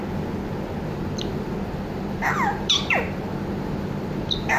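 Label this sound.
parakeet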